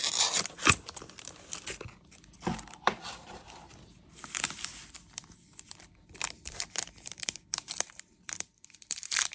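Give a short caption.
Foil wrappers of Topps Chrome trading-card packs being crinkled and torn open by hand.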